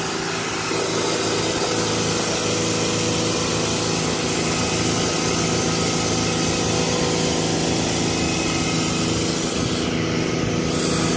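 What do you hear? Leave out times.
Motorboat engine running steadily at speed while towing a banana boat, with wind and rushing water.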